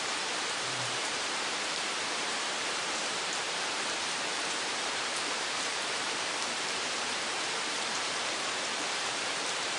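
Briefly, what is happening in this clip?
Steady rain falling in a forest: an even, unbroken hiss of many drops.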